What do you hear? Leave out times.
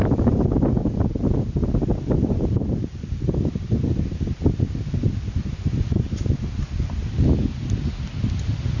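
Wind buffeting the microphone: a loud, gusty low rumble with rustling.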